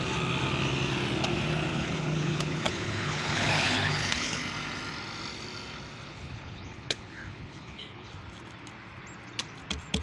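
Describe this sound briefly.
Motor vehicles passing, their engine noise swelling and fading several times over a steady low engine drone.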